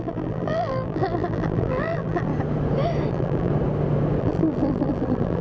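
Railway station platform noise: a steady low hum and rumble under scattered voices, the hum stopping about four and a half seconds in.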